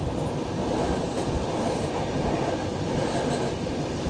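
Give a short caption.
LHB passenger coaches running on the track: a steady rumble of wheels on rail, with scattered faint clicks from the rail.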